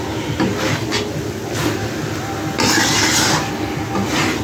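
Chicken pieces being stirred and scraped around a steel kadai while being sautéed in oil with onion and ginger-garlic paste. A few uneven scraping strokes, the loudest about three seconds in.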